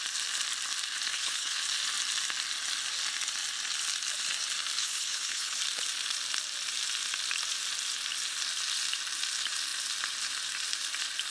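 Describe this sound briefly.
Pork rib pieces frying in hot oil in a square nonstick pan: a steady sizzle with fine crackling.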